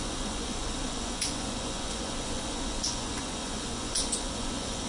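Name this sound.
lock pick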